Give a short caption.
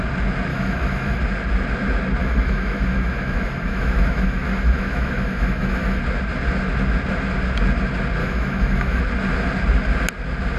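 Triumph Tiger 955i's three-cylinder engine running steadily at a constant cruise, heard on board with wind and tyre noise from the gravel road.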